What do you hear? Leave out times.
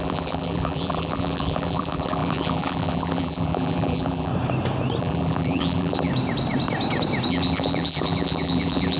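Tennis balls being struck by rackets and bouncing on a hard court: irregular sharp pops spread through the whole stretch.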